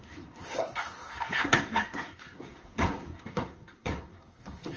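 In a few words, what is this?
video soundtrack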